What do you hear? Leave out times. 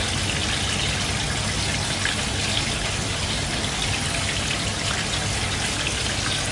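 Steady splashing and trickling of water at a garden koi pond, with a low steady hum underneath.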